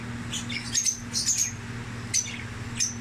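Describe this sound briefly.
Caged lovebirds chirping.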